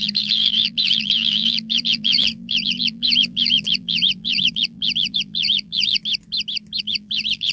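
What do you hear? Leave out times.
White-throated kingfisher nestlings begging: a dense, unbroken run of rapid high chirps.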